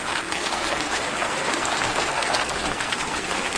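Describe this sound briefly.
Tuff Spa TT650 hot tub with its jets running, water churning and bubbling steadily in the tub.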